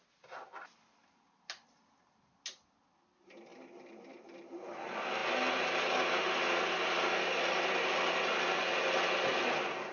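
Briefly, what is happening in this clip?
A few light clicks and knocks as the wooden headstock cover is fitted.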